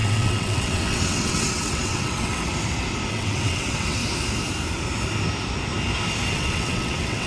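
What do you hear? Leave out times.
Jet aircraft engine noise, running steadily with a constant high whine over an even hiss.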